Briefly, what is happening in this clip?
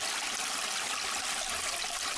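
Water of a small canal flowing steadily past concrete sluice pillars, with an even babbling rush.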